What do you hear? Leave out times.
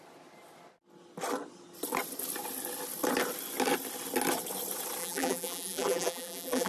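Kitchen tap running into a stainless steel sink while gas-stove knobs and burner caps are scrubbed in soapy water, with frequent clinks and knocks of the parts against each other and the sink.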